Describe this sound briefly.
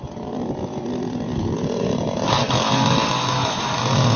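Two-stroke chainsaw running and cutting into a tree trunk, its engine note shifting up and down under load.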